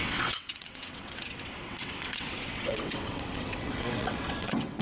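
Metal clinks and knocks from a cylinder liner and liner puller as the liner is pulled out of an International DT466 diesel block. There is a sharp knock about half a second in and two more near the end.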